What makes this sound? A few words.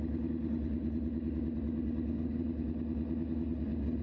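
motorcycle engine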